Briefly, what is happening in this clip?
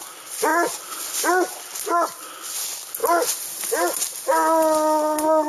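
Hunting dog giving tongue on a wild boar's trail.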